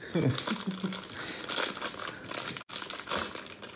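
Rustling and crinkling of trading cards and their plastic wrappers being handled. A short falling tone sounds about half a second in.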